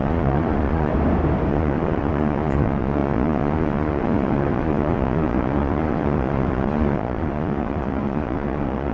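BR Standard Class 9F 2-10-0 steam locomotive moving slowly, heard as a steady rushing noise with faint voices of onlookers beneath it. A single sharp click about two and a half seconds in.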